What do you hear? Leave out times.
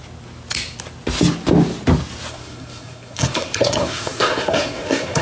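Janome electric sewing machine stitching bias tape trim onto fabric.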